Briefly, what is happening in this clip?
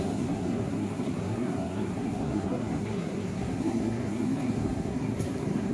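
A crowd of passengers talking and shuffling along a station platform, over the steady low hum of a KRL Commuter electric train standing at the platform.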